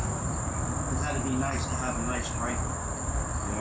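Insects trilling in a steady, continuous high-pitched drone, with faint, distant men's voices talking now and then.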